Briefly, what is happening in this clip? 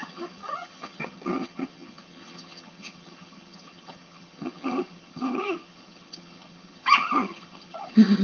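Young puppies whimpering and squeaking in short scattered calls, some rising and falling in pitch, with a few lower grunts.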